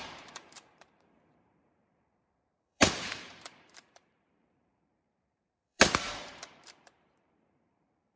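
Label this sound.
rifle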